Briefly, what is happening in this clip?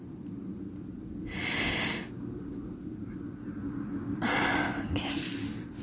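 A woman taking slow, deliberate breaths close to the microphone.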